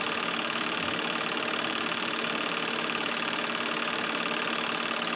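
Home-movie film projector running with a steady mechanical whirr.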